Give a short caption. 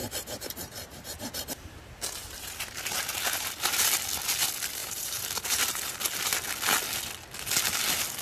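Folding hand saw cutting through a dry, weathered branch.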